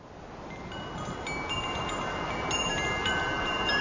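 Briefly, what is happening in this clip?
Tubular wind chime ringing, its tubes struck at irregular moments so that several ringing notes overlap, over a soft steady hiss.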